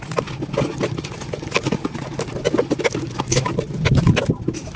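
A meat cleaver cutting raw chicken on a plastic cutting board: irregular sharp knocks as the blade strikes the board.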